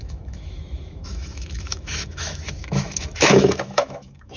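Plastic cup of ice being worked free of a paper cup and handled, with scraping and crackling strokes, the loudest about three and a half seconds in, then sharp knocks as it is set down on the table.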